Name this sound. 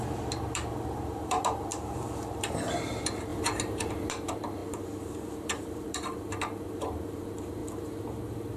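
hex key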